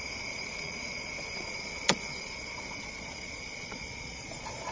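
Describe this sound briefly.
Steady night chorus of crickets and other insects, a continuous chirring at several pitches.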